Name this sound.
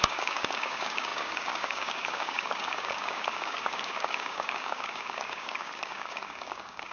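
applause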